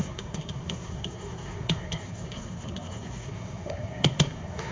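Stylus tapping and scratching on a pen tablet while handwriting is written out, in quick short strokes, with two louder taps about four seconds in, over a faint steady hum.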